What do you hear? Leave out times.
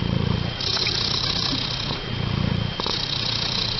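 Domestic cat purring steadily.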